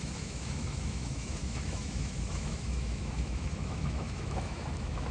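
Car driving along a gravel road, heard from inside the cabin: a steady low rumble of engine and tyres on gravel.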